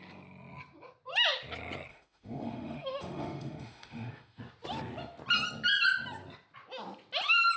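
Huskies play-fighting: rough growling broken by repeated sharp, high yips and barks, about half a dozen of them.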